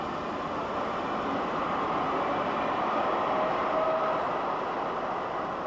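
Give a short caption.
Grenoble Alsthom TFS tram rolling past close by at low speed, its traction motors giving a faint whine over a steady rushing noise.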